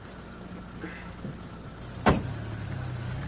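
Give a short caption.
A steady low hum like a running motor vehicle, broken by two sharp thumps.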